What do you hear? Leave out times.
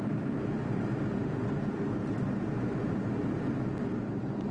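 Steady cabin noise of an Airbus twin-jet airliner in cruise or descent: the even rush of airflow and engine noise heard from inside the passenger cabin, with a faint steady high tone above it.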